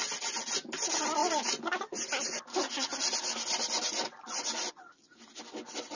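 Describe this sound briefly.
Wood filler paste being rubbed and scraped into carved teak wood: irregular dry scraping strokes with short pauses between them.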